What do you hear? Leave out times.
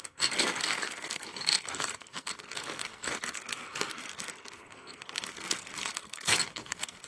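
Plastic Connect 4 checkers clicking and clattering against each other inside a thin plastic bag, with the bag crinkling as it is handled and opened.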